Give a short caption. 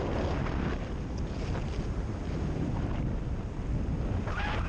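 Airflow of a paraglider in flight rushing over the camera's microphone: a steady low rumble of wind noise with gusty surges of hiss.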